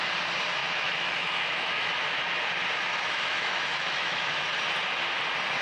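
Airbus A320 jet engines running steadily, an even rushing hiss with a thin high whine over it and no change in pitch.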